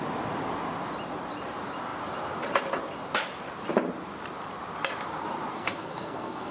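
Baked clay shell of a beggar's chicken being broken apart by hand, its dried lotus-leaf wrapping peeled away: a handful of sharp knocks and cracks, the loudest about three and a half seconds in, over a steady background hiss. Short bird chirps repeat throughout.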